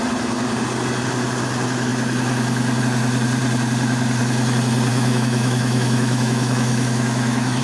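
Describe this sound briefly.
A 24-inch stone flour mill (atta chakki) driven by a 10 hp electric motor, running steadily with a constant low hum under a grinding rush.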